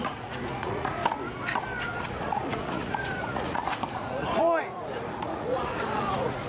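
Small rubber handball slapped by hand and smacking off a concrete wall and the court in a one-wall handball rally: a run of sharp smacks at uneven spacing, with voices in the background.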